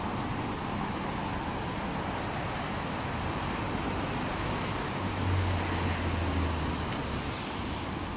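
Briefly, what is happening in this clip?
City traffic on rain-wet roads.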